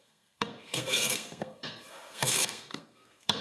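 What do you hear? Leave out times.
Metal bench plane shaving a beech block.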